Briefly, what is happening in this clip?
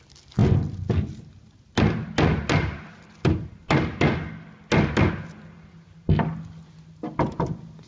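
About a dozen hard knocks in uneven groups, each with a short ringing tail: parts of a resin chiavari chair being struck together during assembly.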